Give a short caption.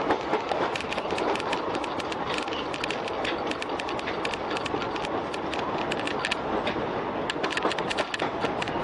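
Indian Railways passenger coaches running at speed, heard from an open coach doorway: a steady loud rumble and rush of wheels on the track.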